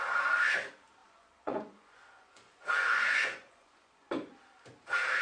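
Hand plane taking three strokes along the oak edge of a panel, each a shaving hiss just under a second long, with short lighter knocks between as the plane is lifted back. The edges are being planed straight and square.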